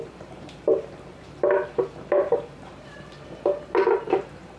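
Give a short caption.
Thick chili puree being emptied from a Vitamix blender jar into a stockpot of broth.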